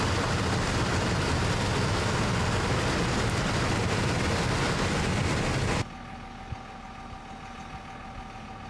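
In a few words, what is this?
vehicle engine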